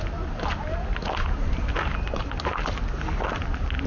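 Footsteps at an even walking pace, a step about every two-thirds of a second, with people's voices in the background.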